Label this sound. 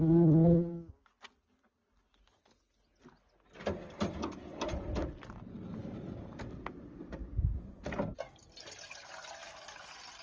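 pouring water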